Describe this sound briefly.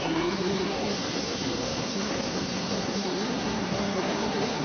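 A New York City Subway train, an R62, running into an underground station.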